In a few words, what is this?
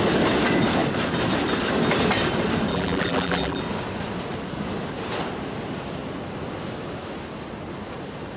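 train wheels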